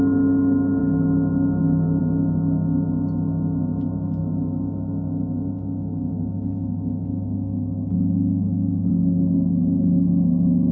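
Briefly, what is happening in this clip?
Large planetary gongs (Sun, Full Moon and Earth) played with a soft mallet, giving a continuous wash of deep, overlapping ringing tones.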